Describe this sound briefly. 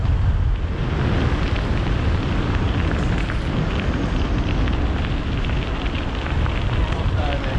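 Wind buffeting the microphone of a camera riding on a fast-moving homemade e-bike: a steady, loud rumble.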